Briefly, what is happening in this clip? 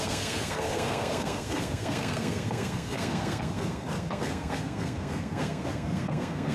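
BR Standard Class 9F steam locomotive 92134 moving slowly on the track with a hiss of steam.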